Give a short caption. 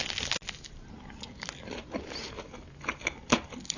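Close-miked eating: crunchy bites into burritos with crisp tortilla shells, with wet chewing and crackles in between.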